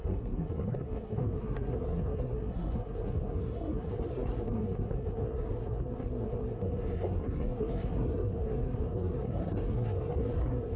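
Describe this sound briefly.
Wind buffeting the microphone of a camera mounted on a road bicycle ridden at speed, with steady tyre and road noise and a constant droning hum.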